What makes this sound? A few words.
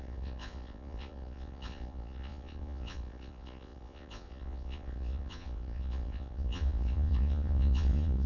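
wall clock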